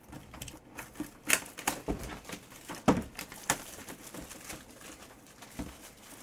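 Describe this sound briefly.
Plastic packaging crinkling and tearing as a sealed mini-helmet box is opened and handled, with irregular sharp clicks and knocks.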